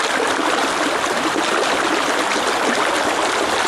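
River water rushing and splashing over a low weir of stones and logs into a shallow riffle, a steady babbling.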